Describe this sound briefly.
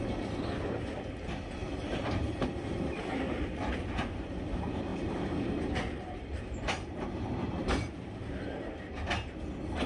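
Coal hopper wagons of a freight train rolling past close by: a steady rumble of steel wheels on the rails with clickety-clack over the joints.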